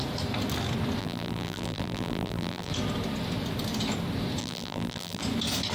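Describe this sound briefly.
Irregular sharp mechanical clicking and ticking over a steady low rumble.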